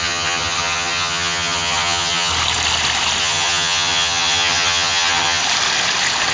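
Water trickling and splashing steadily down a small garden rock waterfall, with a faint low hum that fades out about halfway through.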